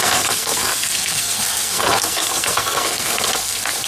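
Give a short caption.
Gyoza dumplings frying in a pot of hot oil: a steady crackling sizzle.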